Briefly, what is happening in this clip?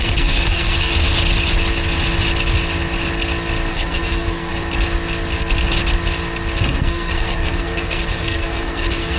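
Small motorboat's engine running at a steady speed, with wind rumbling on the microphone.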